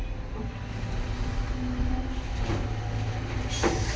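CAT 320 excavator running steadily under load, its diesel engine and hydraulics heard from inside the cab as a low rumble. Near the end comes a brief louder burst as a bucketful of wet mud drops into a steel dump-truck bed.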